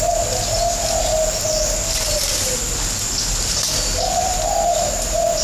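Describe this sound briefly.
Spotted doves cooing, one soft rising-and-falling coo phrase after another, with scattered sharp clicks between. This is the breeding-season cooing that breeders use to prompt hens to lay.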